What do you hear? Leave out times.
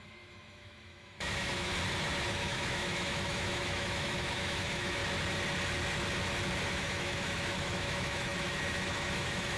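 A-10 Thunderbolt II's twin turbofan jet engines running on the ground: a loud steady rush with a high whine.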